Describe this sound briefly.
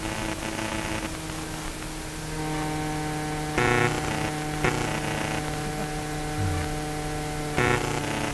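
Electric motor and rotor of a 450-size RC helicopter running at low speed on its landing pad.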